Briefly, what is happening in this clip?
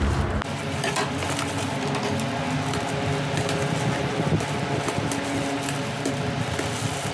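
Thin plastic packaging bag rustling and crinkling as it is cut open with scissors and pulled apart, with many short sharp crackles.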